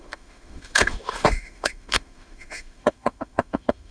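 Dry branches and dead palm fronds being pulled and broken: separate sharp snaps and knocks of dry wood with some rustling, then a quick run of about six snaps just after three seconds in.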